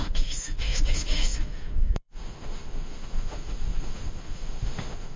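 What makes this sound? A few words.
wind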